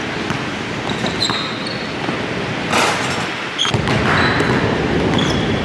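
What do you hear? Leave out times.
A basketball bouncing repeatedly on a hardwood gym floor during dribbling and layup drills, with voices in the background.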